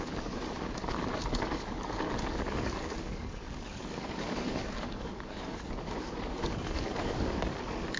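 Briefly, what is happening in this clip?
Mountain bike riding down a dirt forest trail: tyres rolling over the ground, the bike clattering over bumps, and wind buffeting the microphone.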